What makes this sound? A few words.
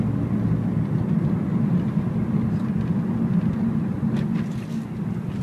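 car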